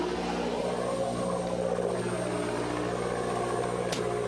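Fishing boat's engine running with a steady, even hum, and a single sharp click about four seconds in.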